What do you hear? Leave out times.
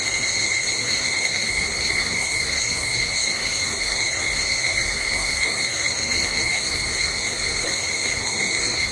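Night insects' chorus in late summer: a steady, high-pitched ringing drone with several pitches sounding at once.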